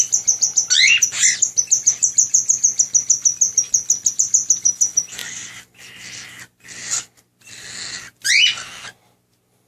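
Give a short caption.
Cockatiels chirping.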